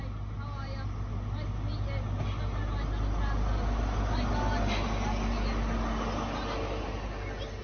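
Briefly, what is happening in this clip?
A High Speed Train's Class 43 diesel power car running in along a station platform.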